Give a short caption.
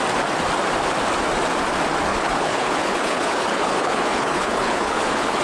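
Shallow, rocky river running fast over rapids: a steady rush of water.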